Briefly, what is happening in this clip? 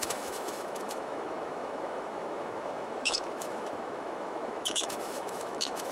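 White Arctic wolf hunting lemmings in the tundra turf: a few short, sharp squeaks and snaps.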